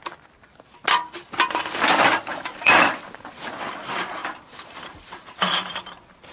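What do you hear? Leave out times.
Metal cans thrown down and clattering against one another, in a series of separate throws with a pause between each.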